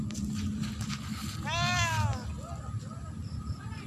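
A cat meows once about two seconds in, a long call that rises and falls in pitch, followed by two faint short calls.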